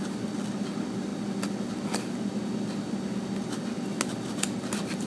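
A few faint snips of small scissors cutting through the stitching of a fabric seam, heard as soft, scattered clicks over near silence.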